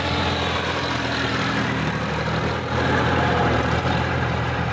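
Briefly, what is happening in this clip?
Sonalika DI-50 RX diesel tractor engine running steadily under load while pulling a rotary tiller through the soil.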